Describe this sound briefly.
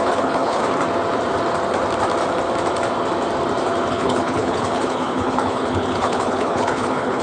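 O gauge model box cars rolling on three-rail track: a steady whirring rumble of wheels on rail, with faint clicks over the rail joints.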